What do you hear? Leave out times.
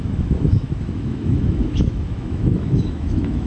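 Thunder from an approaching thunderstorm.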